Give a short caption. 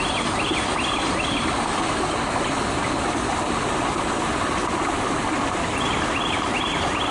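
Steady rush of flowing water with birds calling over it: short runs of four quick high notes a few times.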